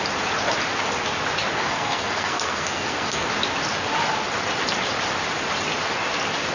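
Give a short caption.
Steady rain, with scattered drops ticking on wet leaves.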